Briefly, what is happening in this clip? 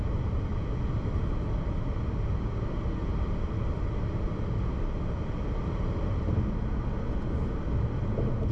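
Steady road noise from a car cruising at highway speed, heard from inside the cabin.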